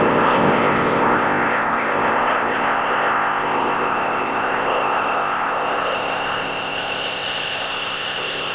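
Two F-16 fighter jets passing overhead: a loud, steady jet-engine roar that cuts in suddenly, with a high whine that grows stronger in the second half.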